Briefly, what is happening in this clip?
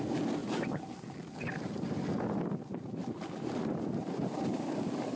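Wind buffeting the microphone over the scrape and hiss of snowboard edges carving packed snow at speed, the noise swelling and easing with the turns.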